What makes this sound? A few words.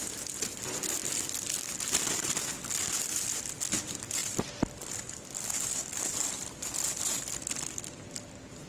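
plastic packaging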